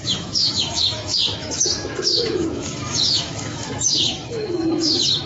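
Small birds chirping over and over, short high chirps about twice a second, with a pigeon cooing low twice, once about two seconds in and once near the end.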